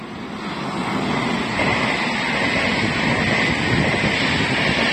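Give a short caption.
ÖBB Railjet express passing through the station at speed.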